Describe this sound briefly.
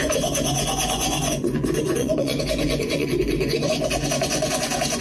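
Manual toothbrush scrubbing teeth.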